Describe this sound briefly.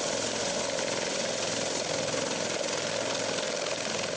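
Bell 412 twin-turbine helicopter running on the ground with its main rotor turning.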